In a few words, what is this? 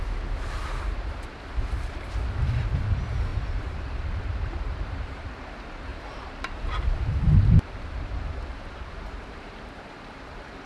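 wind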